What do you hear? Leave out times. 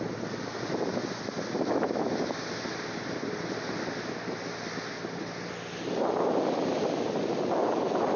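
Wind buffeting the microphone on the deck of a moving river ferry, over the rush of water along the hull and a low, steady engine drone.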